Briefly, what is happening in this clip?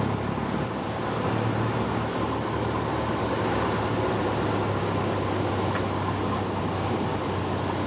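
Single-engine light aircraft heard from inside its cabin during approach and landing: a steady engine-and-airflow noise with a low hum.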